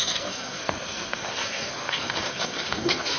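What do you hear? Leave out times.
Rural riverside ambience: a steady high insect drone.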